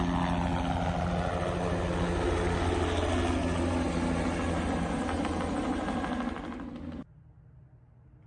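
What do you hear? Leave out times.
Helicopter lifting off and flying past.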